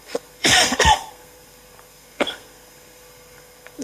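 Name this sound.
cough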